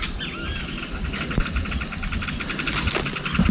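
Steady high insect chirring, with a few short bird calls in the first second. A sharp click comes about one and a half seconds in, and a couple of soft knocks near the end.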